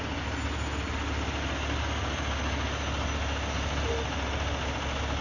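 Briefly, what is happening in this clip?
Heavy diesel truck engine idling steadily.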